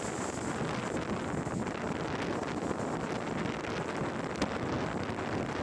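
Sea waves breaking and washing up a sloping concrete sea wall, under heavy wind buffeting on the microphone.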